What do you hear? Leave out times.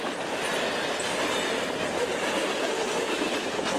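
Loaded coal hopper cars of a freight train rolling past at close range: a steady, loud rumble with wheels clicking over the rail joints.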